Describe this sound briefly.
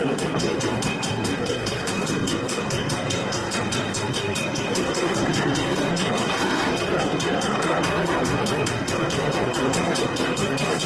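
Long double-stack intermodal container train rolling slowly past on the rails: a steady rumble with wheel clatter.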